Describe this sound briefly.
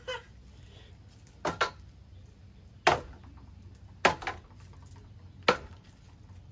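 A wooden stick or branch whacking the blades of a running Harbor Breeze Pulsar/Slimline ceiling fan.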